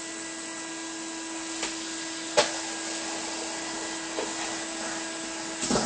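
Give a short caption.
A 1988 Numatic Henry HVR200 cylinder vacuum cleaner runs steadily with a constant motor whine and suction hiss, its newly fitted carbon brushes bedding in. Occasional sharp knocks and clicks come through.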